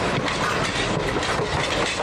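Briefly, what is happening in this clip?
Riveted steel passenger coaches of a steam-hauled train rolling past close by: steel wheels clicking over rail joints over a steady rumble.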